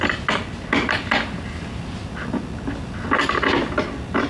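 Metal kitchenware clinking and clattering: utensils knocking against pans and a griddle in a string of sharp clicks, with a quick run of taps about three and a half seconds in.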